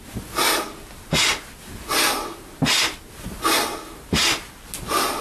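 A woman breathing hard in time with an exercise: four sharp, forceful breaths out, about one every one and a half seconds, each followed by a softer breath in. Each breath cycle goes with one lift and lowering of a knee and the opposite arm.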